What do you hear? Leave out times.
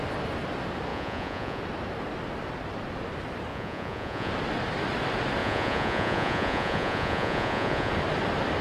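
Ocean surf breaking and washing ashore: a steady rushing hiss that slowly swells and eases.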